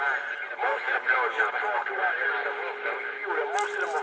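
Speech only: voices talking, thin and narrow-sounding, with a steady hum under it in the second half.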